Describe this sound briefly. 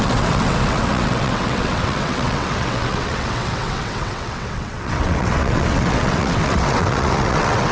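Ocean surf washing on the beach as a steady rush, with wind gusting on the microphone.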